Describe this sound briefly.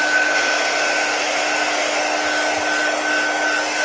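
Small handheld blow dryer running steadily, a rush of air with a thin high whine held over it, drying a wet paint colour wash on a wood board.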